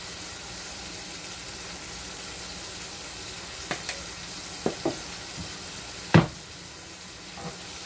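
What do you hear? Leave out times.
Smoked red herring with onions, sweet peppers and tomatoes sizzling steadily as it sautés in a pot. The food is stirred, and there are a few sharp knocks against the pot.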